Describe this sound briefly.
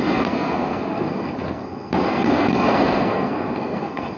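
Fireworks going off in a continuous barrage: many sharp bangs over a dense, steady din.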